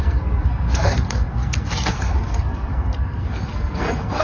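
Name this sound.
zipper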